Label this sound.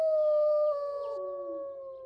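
wolf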